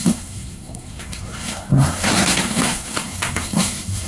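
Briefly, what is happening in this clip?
Bubble-wrap packaging crinkling and rustling as a parcel is handled and opened.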